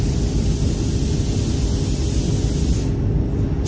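Tuba TH101AG spray gun hissing as it sprays basecoat: one long trigger pull of about three seconds, a short pause, then a brief burst near the end. A steady low rumble runs underneath.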